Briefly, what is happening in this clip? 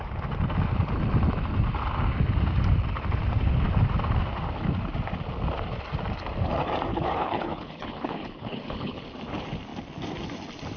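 Mountain bike riding down a rough trail: tyres on dirt and rock, with the bike rattling and clicking over bumps and wind rumbling on the microphone.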